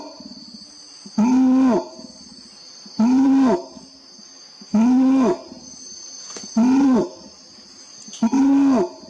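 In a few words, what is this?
orangutan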